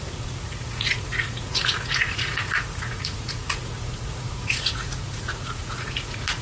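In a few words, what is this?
slime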